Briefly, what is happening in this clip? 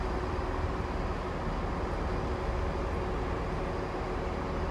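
Steady hum and rumble of diesel trains at a railway station platform, holding a few constant tones with no rise or fall.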